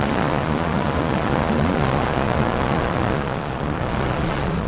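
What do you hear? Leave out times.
Wind buffeting the microphone over rushing water and waves, with the low steady hum of boat engines underneath.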